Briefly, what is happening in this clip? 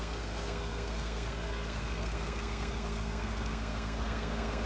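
Red compact tractor's engine running steadily as it pulls a Bush Hog rotary mower through grass.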